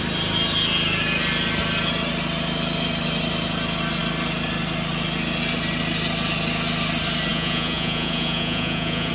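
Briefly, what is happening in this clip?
Mighty Mite circular sawmill running under load: its Volkswagen-derived gas engine hums steadily while the circular blade saws lengthwise through a log.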